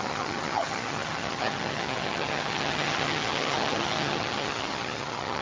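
Steady rushing noise of sea surf with no speech, and a brief sound just under a second in.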